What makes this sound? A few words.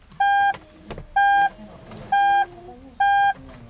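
heart monitor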